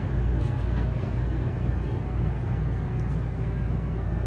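Steady low, engine-like drone of running machinery inside the mobile clinic van.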